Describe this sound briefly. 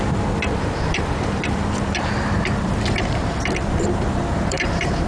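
Antique Black Forest cuckoo clock's movement ticking.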